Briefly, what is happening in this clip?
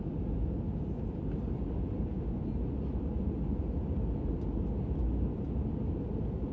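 Steady low jet engine and rushing-air noise heard inside an airliner's passenger cabin as it climbs after takeoff.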